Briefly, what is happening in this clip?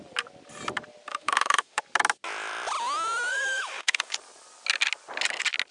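Hammer blows driving nails into wooden boards, a series of sharp knocks.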